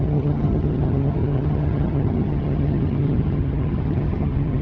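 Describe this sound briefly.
Wind buffeting the microphone over open water: a steady, loud rushing noise with an uneven low rumble.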